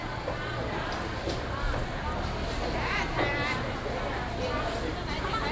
竹南第二公有零售市場, Zhunan Township - Walking through the market
Walking through the market, Traffic Sound